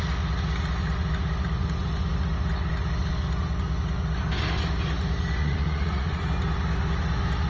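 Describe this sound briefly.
KiwiRail DL-class diesel-electric locomotive idling while stationary, a steady low engine rumble throughout.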